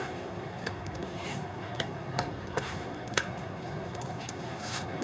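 Thick cake batter being scraped and poured out of a heavy mixing bowl into a cake pan: soft wet squishing with a few light clicks scattered through it.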